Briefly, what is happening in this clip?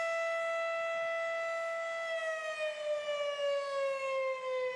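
Federal Signal Thunderbeam RSH-10 outdoor warning siren sounding its steady single-tone test alert.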